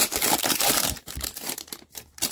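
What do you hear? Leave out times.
Wrapper of a hockey card pack crinkling and tearing as it is ripped open.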